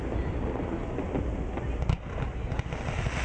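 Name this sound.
fireworks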